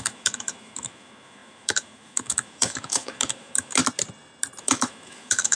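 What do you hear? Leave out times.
Typing on a computer keyboard: irregular runs of key clicks with brief pauses between them.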